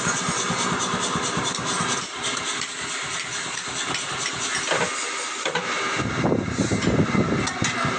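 Electric forge blower running, a steady motor noise with air rushing into the coal fire; it grows fuller and a little louder about six and a half seconds in.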